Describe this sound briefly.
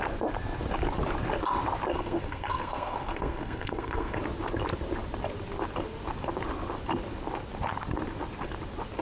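Close-up chewing and mouth sounds of a man eating mutton biryani from a spoon, with many small irregular clicks.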